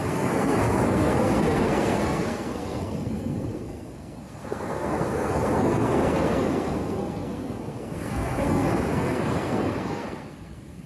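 Small waves breaking and washing up a sandy beach, the surf swelling and fading about every three to four seconds: three swells, the loudest about half a second in.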